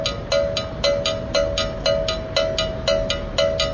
Parque Centrale, Havana, Cuba - Campana busker
Minimalist busker playing campana (cowbell).